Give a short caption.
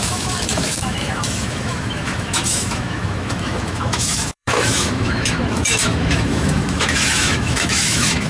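Ham slices sizzling on an oiled flat-top griddle, with a few light clicks and scrapes of steel tongs turning and stacking them.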